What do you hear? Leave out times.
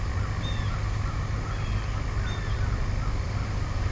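Open-water ambience: a steady low rumble.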